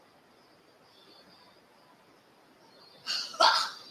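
About three seconds of quiet, then a woman's loud, sharp, breathy exhale as she reacts to the strength of a sip of 100-proof bourbon.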